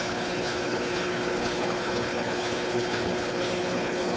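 DeLonghi Magnifica espresso machine's vibration pump humming steadily while an espresso shot is being extracted.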